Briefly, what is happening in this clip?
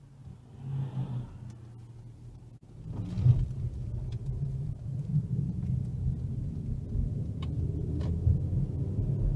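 Car heard from inside the cabin.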